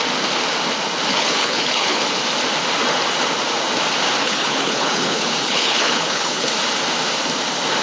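Heavy rain and wind of a severe thunderstorm beating on a car, heard from inside the cabin as a steady rushing hiss that swells twice in gusts.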